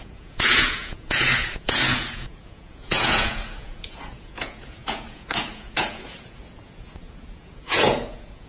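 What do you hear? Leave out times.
Sharp metallic clacks in scattered bursts: neodymium magnets snapping together and steel balls striking the magnets of a magnetic accelerator.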